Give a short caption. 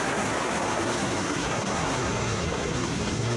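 Wind rushing over the microphone of an open R300 track car at speed, with its engine faintly underneath.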